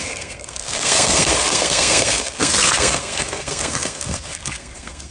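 Plastic bags and clear plastic wrap rustling and crinkling as trash is rummaged through by hand, in irregular bursts, the loudest about three seconds in.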